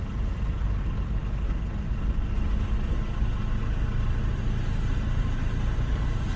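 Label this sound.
vehicle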